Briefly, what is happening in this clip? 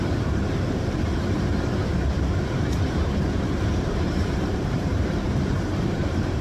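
Steady low rumble, like distant road traffic, runs under a noodle meal.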